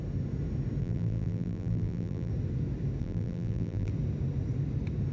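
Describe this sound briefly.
Steady low rumble inside the cabin of a Boeing 737-800 during its descent to land: engine and airflow noise from its CFM56-7B turbofans.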